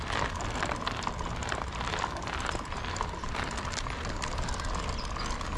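Footsteps on a hard road, about two a second, over a steady low rumble of wind on the microphone.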